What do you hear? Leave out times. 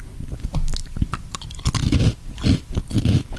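A person chewing a crunchy baked snack (a Nongshim Honey Twist), close to a microphone.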